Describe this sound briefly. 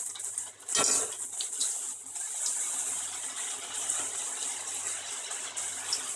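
Potato sticks deep-frying in hot oil in a metal kadai.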